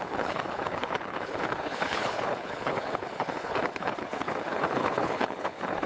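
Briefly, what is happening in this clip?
Passenger train running across a railway bridge, heard at an open carriage window: a steady rush of wind with dense rattling and clatter from the wheels and carriage.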